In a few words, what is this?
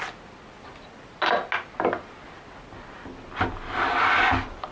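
brush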